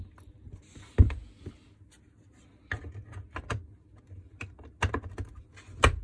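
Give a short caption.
Plastic clicks and knocks of a Makita DDF453 cordless drill being put back together around its gearbox.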